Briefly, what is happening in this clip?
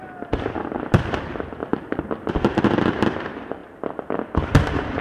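Aerial fireworks display: a dense, continuous run of bangs from bursting shells over steady crackling.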